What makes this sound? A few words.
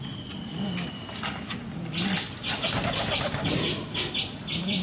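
pigeon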